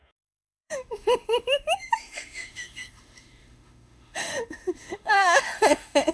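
A person laughing hard in quick, repeated pulses. The laughter starts after about a second of near silence, dies down briefly, and comes back louder from about four and a half seconds in.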